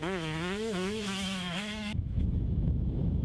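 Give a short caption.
A 2019 KTM 125SX's 125 cc single-cylinder two-stroke engine revving hard, its buzzing pitch climbing and dropping over and over as the motocross bike is ridden around the track, with a rough low rumble underneath.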